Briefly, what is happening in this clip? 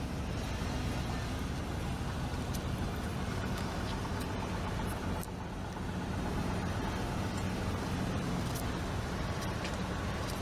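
2001 Chevrolet Silverado 3500's 6.0-litre gas V8 idling steadily.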